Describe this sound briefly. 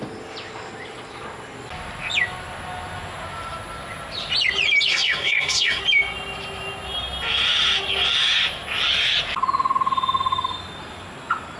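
Several wild birds calling.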